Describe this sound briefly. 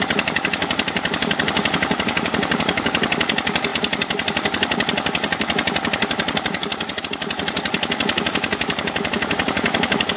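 Gravel and water slurry pouring from a pipe through a screen into a steel dump-truck bed, a steady rapid rattling clatter, with an engine running underneath.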